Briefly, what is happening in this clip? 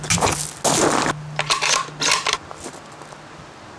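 A sudden loud crack.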